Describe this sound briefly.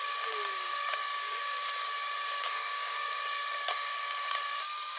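Scattered sharp clicks and crackles of wired LED string lights being pushed through a drilled cardboard board and hot-glued in place, over a steady high-pitched whine.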